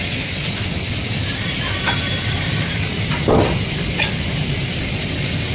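Steady background hiss, with one short knock about three and a half seconds in and a couple of faint clicks.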